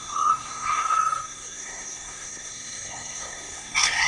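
Forest animal sounds, likely birds: a thin whistled note held for about a second and a half at the start, rising slightly at its end, then a short, loud call with a wavering pitch near the end.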